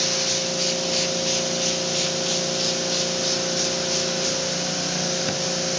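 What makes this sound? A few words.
shop machinery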